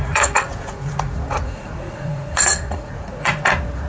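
A handful of sharp clinks and knocks as a glass bowl, metal spoon and small bottles are moved and set down on a table, the loudest about two and a half seconds in.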